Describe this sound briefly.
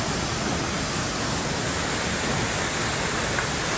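A small waterfall in a rocky gorge, its water rushing steadily.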